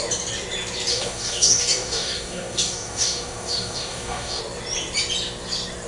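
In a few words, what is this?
parrot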